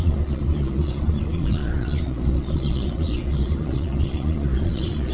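Small birds chirping rapidly and repeatedly in the background, short falling chirps over a steady low hum and rumble of ambient noise.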